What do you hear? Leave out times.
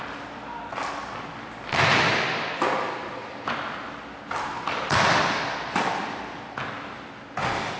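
Basketball impacts on a hardwood gym court and the hoop during a shooting drill, each one ringing in the large hall.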